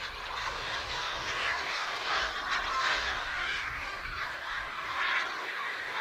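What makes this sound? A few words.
model jet turbine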